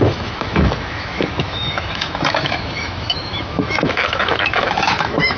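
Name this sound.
tableware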